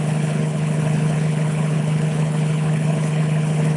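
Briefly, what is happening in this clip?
Engine of a Kenworth T604 tow truck with 7-inch straight stacks, heard from inside the cab as a loud, steady drone at cruising speed.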